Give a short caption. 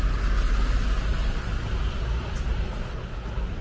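Road traffic on wet pavement.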